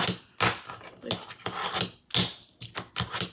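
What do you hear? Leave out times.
Fingerboard clacking on a wooden tabletop as it is popped, flipped and lands under the fingers.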